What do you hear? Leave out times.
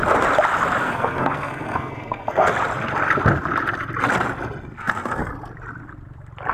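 Sea water splashing and gurgling against the hull of a small outrigger boat, over a steady low hum, with a few sharp knocks.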